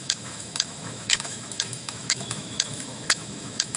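Regular ticking, evenly spaced at about two sharp ticks a second, over faint room noise.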